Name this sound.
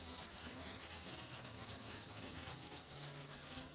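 cricket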